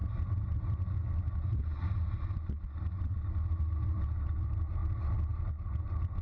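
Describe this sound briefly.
Wind buffeting a bike-mounted GoPro's microphone during a fast bicycle descent: a loud, steady low rumble.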